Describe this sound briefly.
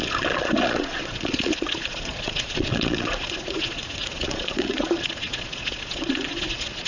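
Water sloshing and gurgling around an underwater camera, in irregular surges.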